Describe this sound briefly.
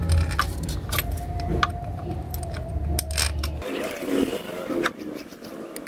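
Irregular light metallic clicks and clinks of bolts and a small hand tool against the throttle body as it is fitted and bolted back onto the intake of a Toyota 1SZ-FE engine.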